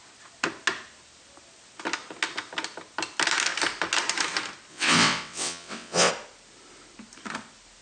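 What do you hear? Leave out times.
Rapid, irregular clicking and scratching in bursts with short pauses: a plastic GoPro adhesive mount and fingers being handled and pressed against the hard shell of a motorcycle helmet.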